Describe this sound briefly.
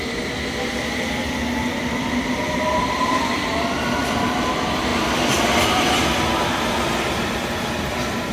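London Underground S stock train pulling out of the platform.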